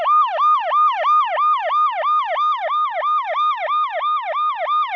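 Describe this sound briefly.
A run of emergency-vehicle siren sounds. First a slow wail rises and falls.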